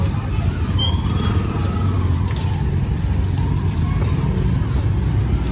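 Busy market street ambience: a steady low vehicle rumble with faint voices of people.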